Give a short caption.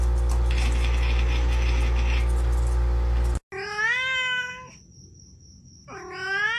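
A white cat meowing in its sleep.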